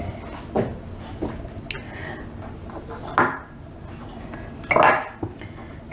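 Small glass prep bowls being handled and set down on a kitchen counter: a few light clinks and knocks, the sharpest about three seconds in and another about four and a half seconds in.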